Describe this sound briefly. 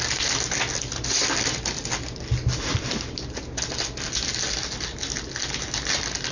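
Foil wrappers of baseball card packs crinkling and tearing as they are opened and handled, in irregular bursts of rustle.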